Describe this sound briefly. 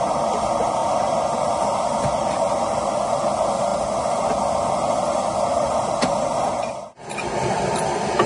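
Gas forge burner running steadily, with a few light clinks of tongs and steel stock.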